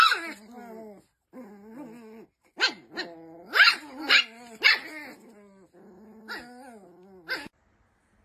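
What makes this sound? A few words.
dog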